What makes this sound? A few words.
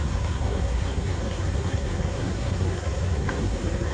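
truck engine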